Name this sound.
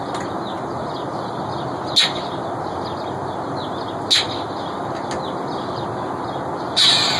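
bird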